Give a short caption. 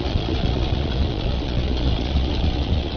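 Heritage diesel train running: a steady mix of engine and wheel-on-rail noise.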